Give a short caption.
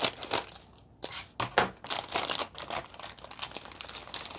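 Plastic instant-noodle packet crinkling in irregular bursts as it is opened and the noodle block and sachets are pulled out.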